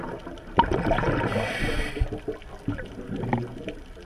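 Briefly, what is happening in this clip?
Scuba diver breathing through a regulator, heard underwater.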